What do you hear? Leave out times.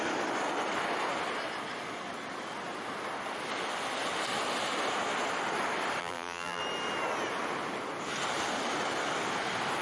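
Airbus A400M Atlas's four turboprop engines running in a display flypast, a dense drone that grows louder as the aircraft comes overhead.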